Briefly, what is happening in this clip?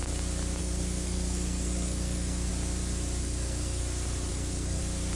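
Steady electrical hum and hiss from a blank stretch of old videotape, with a few faint clicks.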